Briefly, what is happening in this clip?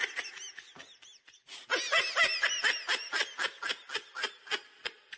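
A short rising squeak and a brief low buzzing tone.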